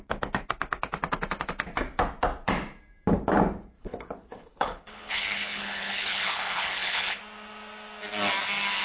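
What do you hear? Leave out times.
Hand-tool and power-tool work on parts of an old coffee grinder. It starts with scattered knocks and taps.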